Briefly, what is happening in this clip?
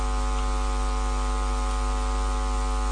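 Steady electrical mains hum with a stack of evenly spaced overtones, picked up in the microphone line of a voice recording.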